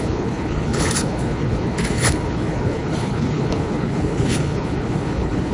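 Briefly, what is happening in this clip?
Beaver Craft woodcarving gouge cutting shavings out of a pine spoon bowl.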